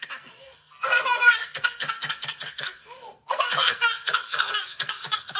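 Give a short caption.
A toddler girl laughing loudly and deliberately fake, in three long bouts of rapid ha-ha pulses.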